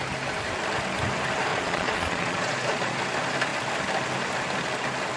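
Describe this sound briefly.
Heavy rain falling steadily, an even, dense hiss of downpour with no let-up.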